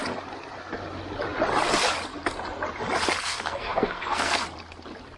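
Mountain bike riding across a rocky, shallow river crossing: rushing water-and-gravel noise that swells in uneven surges, with small clicks and rattles from the tyres and bike on the stones. It cuts off suddenly near the end.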